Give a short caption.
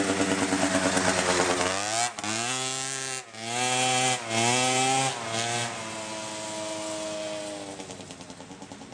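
Youth ATV's small two-stroke engine revving up and down over and over as it is ridden.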